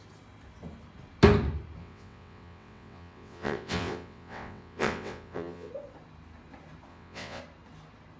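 Plastic bowls and dishes being handled at a kitchen sink and counter: about half a dozen scattered knocks and clatters, the loudest about a second in.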